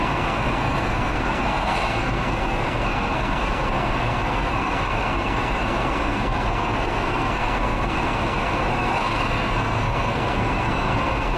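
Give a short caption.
Cabin noise of a moving car: a steady low rumble of engine and tyres on a wet road, with a few short clicks or knocks scattered through.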